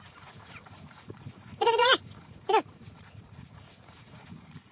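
Two loud animal calls about a second apart: the first longer with a wavering pitch, the second short.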